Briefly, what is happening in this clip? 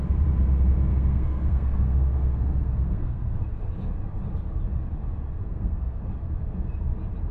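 Inside a JR KiHa 110-series diesel railcar on the move.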